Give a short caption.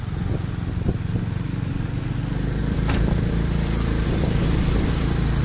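Engine of a moving road vehicle running steadily, a low rumble with road and wind noise on the microphone.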